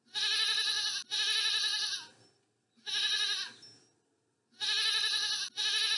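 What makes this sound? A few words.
goat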